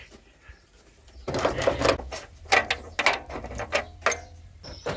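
Sheet-metal rear body of a VW Kombi being handled by hand: a busy run of clicks, knocks and scrapes starting about one and a half seconds in.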